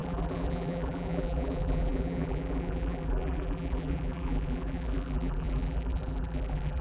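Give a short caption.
Boeing 777-200's two jet engines at takeoff thrust as the airliner climbs away.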